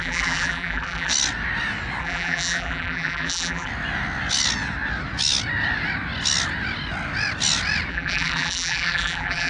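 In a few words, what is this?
gull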